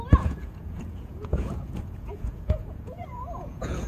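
Three light knocks about a second apart, the first the loudest: a small rubber ball dropping and being nosed about on artificial turf by a small dog at play.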